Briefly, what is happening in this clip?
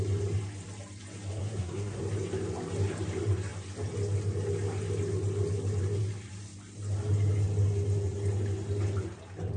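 Top-loading washing machine agitating a soaked blanket in its wash cycle.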